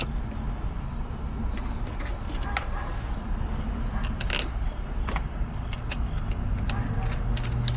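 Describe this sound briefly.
Metal battery cable ring terminals and terminal hardware clicking and clinking as they are handled and fitted onto a 12-volt lead-acid battery's negative post, with a handful of separate sharp clicks spread through.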